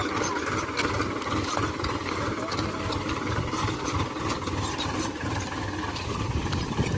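Powertrac Euro 50 tractor's diesel engine running steadily under load while it pulls a tine cultivator through the field.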